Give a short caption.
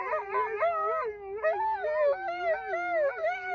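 Dogs howling in long, wavering, up-and-down calls.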